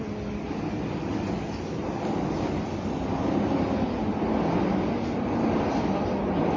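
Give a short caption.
City street traffic.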